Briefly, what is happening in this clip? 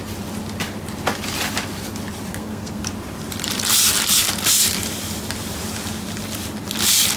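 Paper tissue wiped across freshly tattooed skin.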